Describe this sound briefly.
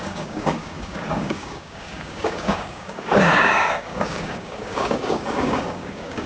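Footsteps scuffing and splashing over wet rock and shallow water inside a cave, with irregular knocks and scrapes. Brief indistinct voices come and go.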